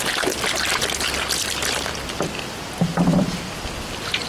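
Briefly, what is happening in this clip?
Water sloshing and splashing in uneven bursts as hands wash and scrub raw pig intestines in a shallow banana-leaf-lined tray.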